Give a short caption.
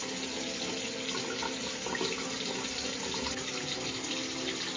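Bathroom sink faucet left running, a steady rush of water into the basin that starts abruptly and continues without a break.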